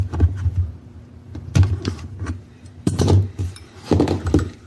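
Metal hand tools working on a pistol slide: an Allen wrench and slip-joint pliers clinking against the steel parts and set down on a table, a few scattered clicks and knocks.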